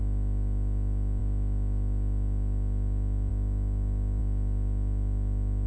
Guitar Jack Noises RAW
Sound of a guitar cable patched into my soundcard and then touched with my hands creating a ground loop sound.
This was recorded during the first quarantine period in Italy when stuck at home with a SM57 and a Focusrite Scarlett 2i2.
AC, buzz, current, electricity, ground, noise